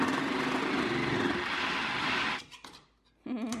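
Food processor running for about two and a half seconds, its blade chopping frozen tuna into icy shavings, then stopping suddenly.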